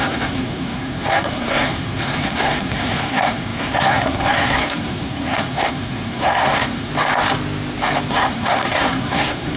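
Paint being dabbed and scraped through a letter stencil onto a paper journal page: quiet, irregular short scratchy strokes, over a faint steady hum.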